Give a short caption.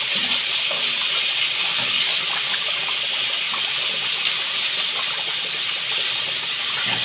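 Beef and onions sizzling steadily in hot oil in a frying pan.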